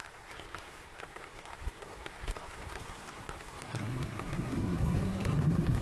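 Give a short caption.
Light rain falling on an umbrella, a dense run of small drop ticks.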